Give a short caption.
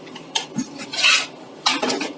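Scattered light clicks, taps and clinks of hands handling multimeter probes and tools around lead-acid batteries.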